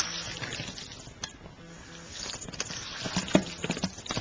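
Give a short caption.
A metal spoon stirring thick mashed cauliflower in a stainless steel bowl.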